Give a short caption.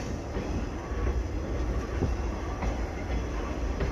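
Rolling railroad caboose: a steady low rumble from the wheels and trucks, with a few sharp clicks at irregular intervals as the wheels cross the rail.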